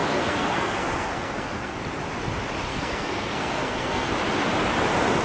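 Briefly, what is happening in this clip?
Small surf on a sandy beach.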